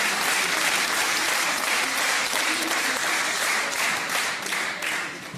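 Audience applauding, a dense steady clapping that dies away about five seconds in.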